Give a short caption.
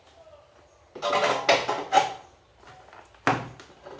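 Knocks and rustling of small tools and cable being handled on a workbench.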